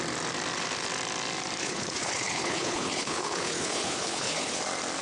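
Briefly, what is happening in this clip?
Several racing lawn mowers' small engines running hard around a dirt oval, their pitch rising and falling as they speed up and slow through the turns.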